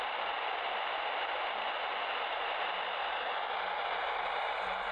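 Shortwave receiver's speaker giving a steady hiss of static, with a faint wavering tone beneath it.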